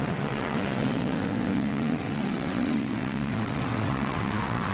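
A motor vehicle engine idling close by, a steady low hum.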